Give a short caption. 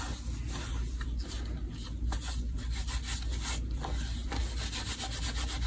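Old cotton shirt rubbing Tan-Kote finish into a leather knife sheath: faint, steady cloth-on-leather rubbing made of many small quick strokes as the finish is worked into the leather.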